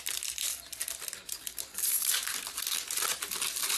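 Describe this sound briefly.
Foil football trading-card pack wrapper crinkling and tearing as it is ripped open by hand.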